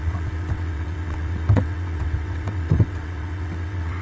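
Steady low electrical hum from the recording setup, with two short clicks about a second apart.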